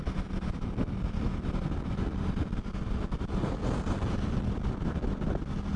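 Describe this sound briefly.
Sport motorcycle cruising steadily at freeway speed: a constant engine drone under wind noise on the microphone.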